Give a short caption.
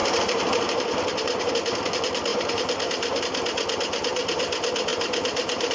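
Honda SH50 scooter's small two-stroke engine running fast on its first start after years standing.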